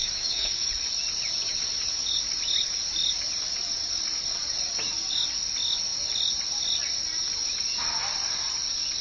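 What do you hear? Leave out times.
Steady high-pitched insect drone in the background.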